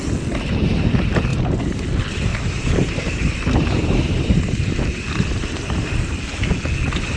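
Specialized Enduro Expert Evo mountain bike descending dirt singletrack: tyres rumbling over the dirt with scattered knocks and rattles from the bike over roots and bumps, heavy wind buffeting on the camera microphone. A steady high whir joins about one and a half seconds in.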